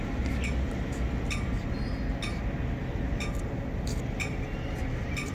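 Light, sharp clicks about once a second over a steady low rumble.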